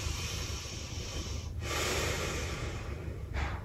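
A woman breathing slowly and audibly in a seated forward fold: two long, faint breaths of about two seconds each, then a short breath near the end.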